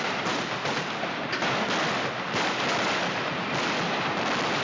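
A dense barrage of gunfire and explosions from the installation's war soundtrack, overlapping bangs about twice a second with no pause.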